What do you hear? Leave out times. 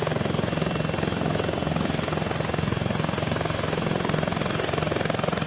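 Leonardo AW149 twin-engine helicopter flying low.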